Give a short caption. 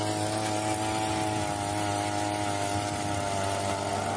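Handheld petrol earth auger's two-stroke engine running steadily at high speed.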